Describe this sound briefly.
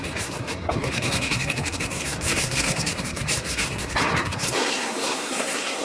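Hand sanding and rubbing on a Jeep Wrangler's front fender, scuffing the bare repair area to prepare it for body filler. It comes in several stretches of steady scratchy rubbing that change abruptly at cuts.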